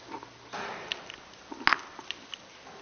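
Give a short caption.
Hand grease gun being pumped through its flexible hose into a lawnmower wheel hub.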